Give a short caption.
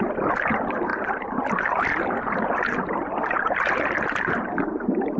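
Water sloshing and splashing in a small plastic toy pool as a toy octopus is moved about in it, in uneven surges with sharp little splashes.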